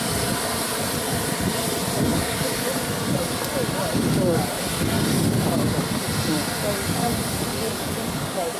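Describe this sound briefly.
Steady hiss of steam venting from GWR Castle-class steam locomotives standing in steam, with a crowd talking.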